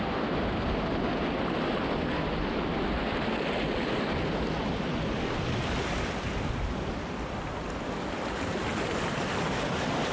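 Sea waves washing against the rocks at the foot of a shoreline cliff, a steady surf with wind on the microphone; the wash swells briefly about three seconds in.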